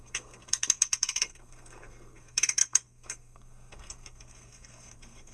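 Plastic toy clock hands on an Infantino barn shape sorter being turned, ratcheting in two quick runs of clicks, about half a second in and again about two and a half seconds in.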